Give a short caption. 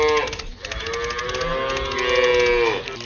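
Cows mooing: four long, drawn-out moos one after another, with brief gaps between them.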